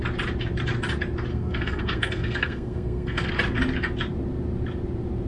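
Rapid light clicking in three runs of about a second each, like typing on a keyboard, with one stray click near the end, over a faint steady hum.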